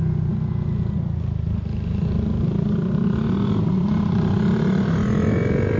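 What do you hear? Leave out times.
Honda CBR250RR's parallel-twin engine running while riding.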